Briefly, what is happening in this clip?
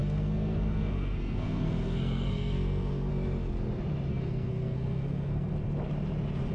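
Side-by-side off-road vehicle's engine running under way on a dirt trail. Its pitch rises and falls several times as the throttle changes.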